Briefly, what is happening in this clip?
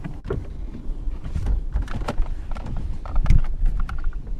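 A 1979 Pontiac Parisienne rolling slowly with its engine off as it is pushed by hand, heard from inside the cabin: a low rumble with scattered creaks, clicks and knocks.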